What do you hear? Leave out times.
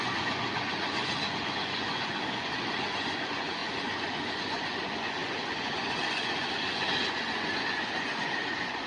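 Cars of a CSX mixed freight train rolling past.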